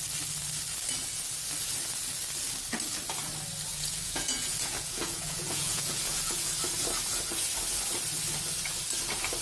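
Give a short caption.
Peas, tomato and ground masala paste sizzling in oil in a metal kadai while a flat steel spatula stirs and scrapes, clicking against the pan now and then.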